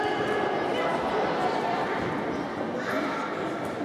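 Voices shouting and calling out across a large echoing sports hall during a futsal game, with one raised call at the start and another about three seconds in.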